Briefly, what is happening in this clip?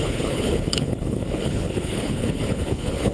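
Steady low rumble of wind buffeting the action camera's microphone as it moves downhill through snow.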